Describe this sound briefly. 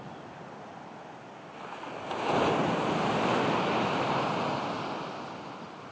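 Ocean surf breaking on the beach: a steady wash.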